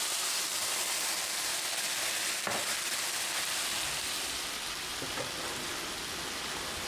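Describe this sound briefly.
Sliced onions and mushrooms sizzling hard in a hot frying pan with freshly poured soy sauce, the sizzle slowly dying down.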